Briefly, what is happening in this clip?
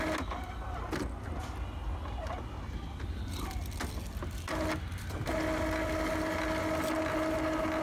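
Epson L3150 ink-tank printer running its head-cleaning cycle. Its motors give a short whine and a few clicks.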